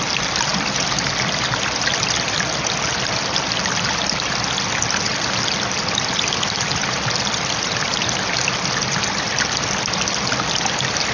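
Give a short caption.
A small woodland trickle of water falling in thin streams from a mossy rock ledge into a shallow pool and running on over pebbles: steady light splashing and trickling, with many small drips and splashes.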